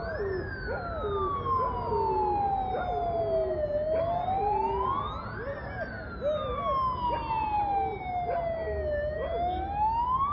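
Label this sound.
siren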